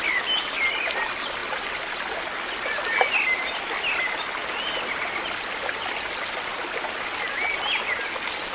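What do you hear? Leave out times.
A shallow, fast river running over stones: a steady rush of water with many small bubbling gurgles scattered through it.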